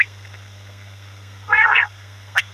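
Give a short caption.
Quail calling.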